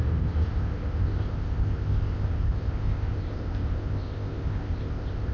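Outdoor waterfront city ambience: a steady, even low rumble with no distinct events.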